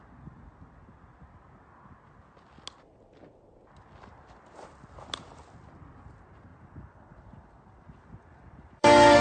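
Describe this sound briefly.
Footsteps on gravel and soft taps as a baseball is kicked up and handled.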